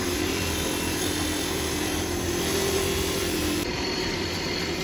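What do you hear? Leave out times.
Abrasive disc grinding steel axe-head blanks.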